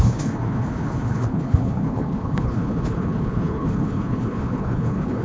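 Street ambience: a steady low hum of traffic with a few faint clicks. A faint steady whine comes in about two seconds in.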